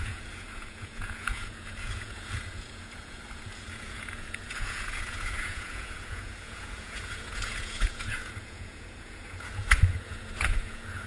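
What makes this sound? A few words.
skis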